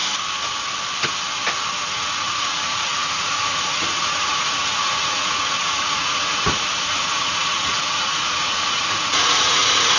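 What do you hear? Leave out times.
Log band saw cutting pine logs: a steady hiss of the blade through the wood with the clatter of the log carriage mechanism. The sound changes abruptly in level and tone a few times.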